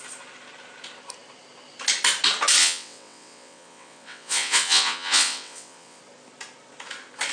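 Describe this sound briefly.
Coins rattling in a money box.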